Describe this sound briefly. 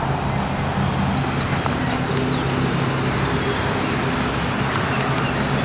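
Steady low machine hum in the background.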